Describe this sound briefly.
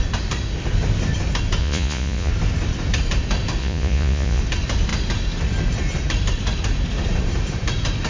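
Empty coal gondolas of a unit freight train rolling past: a steady low rumble of steel wheels on rail, with frequent clicks and clacks as the wheels cross the rail joints.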